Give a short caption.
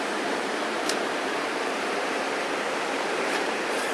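Steady rushing hiss covering the whole sound track, with a few short clicks scattered through it: a fault in the sound recording.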